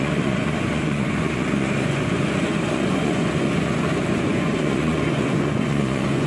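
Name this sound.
boat engine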